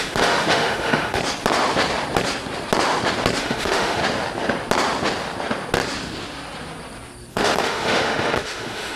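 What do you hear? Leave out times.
A 63-shot, 20 mm compound firework cake firing.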